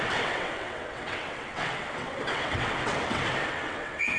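Cycle-ball play: a series of knocks as the ball is struck by bicycle wheels and bounces on the court. Near the end a referee's whistle blows one shrill, steady note.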